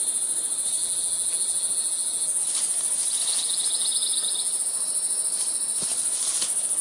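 A steady, high-pitched chorus of insects buzzing with a fast, even pulse, joined by a second fainter buzz partway through. A few faint rustles come from flagging tape being tied to a post.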